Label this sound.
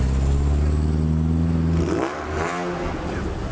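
car engine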